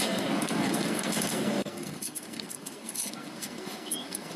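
Light metallic clicking and jingling of a scooter engine's cam timing chain and sprocket as they are handled and fitted onto the camshaft. A steady background hum cuts off about one and a half seconds in.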